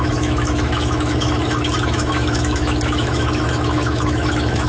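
Steady low hum with a light trickle of running water.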